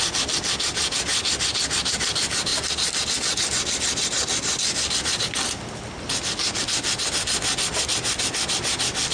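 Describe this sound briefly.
Fine (120-grit) sandpaper rubbed by hand in quick, even back-and-forth strokes over a metal small-block Chevy roller rocker arm held in a vise, smoothing out the deep scratches left by coarser 80-grit paper.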